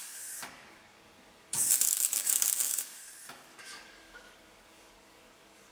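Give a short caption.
MIG welding on a steel patch panel.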